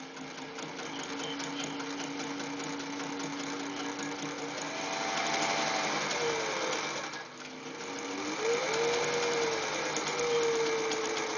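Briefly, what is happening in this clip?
Singer 201K2 sewing machine's gear-driven potted motor running as it stitches through thick padded fabric.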